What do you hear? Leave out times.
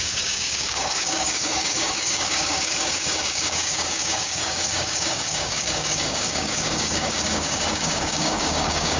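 Stuart 5A steam engine starting up on boiler steam.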